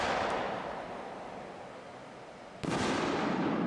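Homemade aerial fireworks bursting: a loud bang right at the start rolls away in a long echo, and a second bang nearly three seconds in echoes away the same way.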